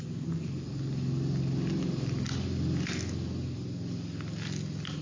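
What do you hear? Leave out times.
Samsung SGH-T249 slide phone handled in the hand, its plastic case and slider giving a few sharp clicks.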